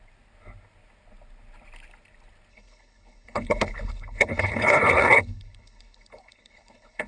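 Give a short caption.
Water slapping and splashing against a plastic kayak hull while a hooked salmon is played beside the boat.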